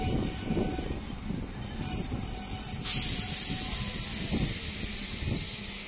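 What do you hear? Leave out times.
Passenger multiple-unit train running through a station at speed: a heavy rumble of coaches with wheels clattering rhythmically over rail joints.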